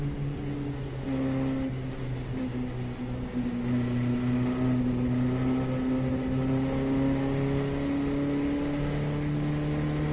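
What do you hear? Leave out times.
Formula Vee racing car's air-cooled Volkswagen flat-four engine at full race revs, heard from on board.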